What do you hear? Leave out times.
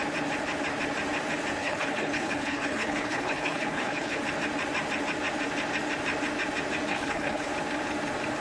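End mill taking a steady cut along the edge of a metal part clamped in a vise, the milling machine running with an even hum that holds two steady tones.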